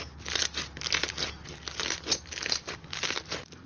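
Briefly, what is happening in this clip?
Chunky 'popcorn' crunchy slime squeezed and kneaded by hand: a dense run of crackling and crunching.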